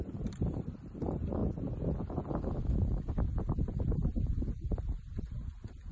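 Wind buffeting the microphone: a loud, gusty low rumble that surges unevenly.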